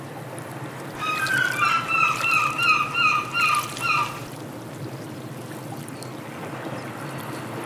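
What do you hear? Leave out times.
Steady, gentle wash and trickle of seawater among shore rocks.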